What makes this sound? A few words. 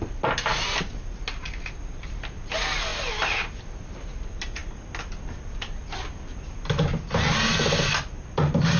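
drill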